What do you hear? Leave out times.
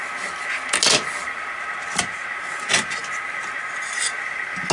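Light clicks and knocks of magnet-held model lumber loads being lifted off model center-beam flat cars and set down.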